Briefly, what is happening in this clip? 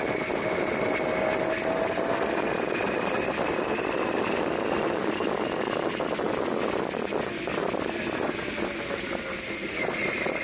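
Yamaha VMAX 1200's V4 engine heard from the rider's seat while riding, its pitch rising several times as the throttle opens and dropping back between.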